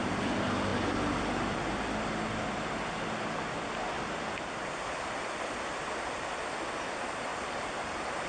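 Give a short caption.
Steady rushing of a shallow, rocky river flowing over stones and riffles.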